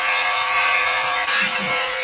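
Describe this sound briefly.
Philips BodyGroom 7000 body groomer running with a steady electric buzz as it trims armpit hair.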